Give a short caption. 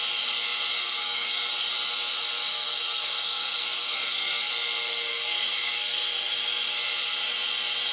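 Lagun knee mill cutting a metal block with an end mill held in a Cat 40 tool holder: a steady machining noise with constant tones, unbroken throughout. It is a test cut to prove that Cat 40 tooling works in the mill.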